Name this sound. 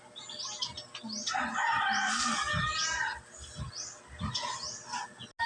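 rooster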